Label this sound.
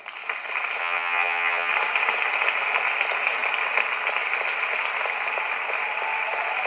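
applause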